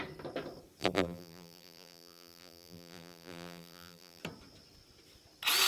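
Cordless grease gun's motor running steadily with a high whine near the end, pumping grease through its hose into a U-joint Zerk fitting on a brush hog drive shaft. Before it starts, a few light clicks and knocks from working the fitting on.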